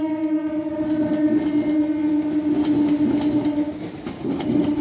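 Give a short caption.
Indian Railways EMU local train's horn.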